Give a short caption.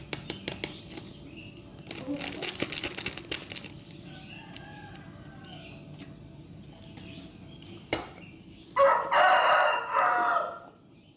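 Crinkling and light clicking of a plastic sachet as Nutrijell jelly powder is shaken into an aluminium saucepan.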